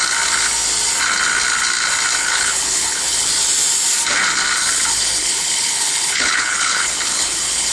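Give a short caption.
A wire wheel running steadily on a grinder, with a knife blade pressed against it in repeated spells. The wire bristles scrape gunk, old sap and rust off the steel, and the scraping comes and goes over the motor.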